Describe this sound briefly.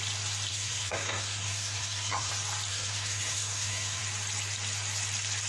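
Chicken pieces sizzling in hot oil in a wok.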